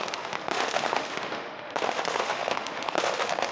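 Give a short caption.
Consumer fireworks finale going off shot after shot: dense crackling throughout.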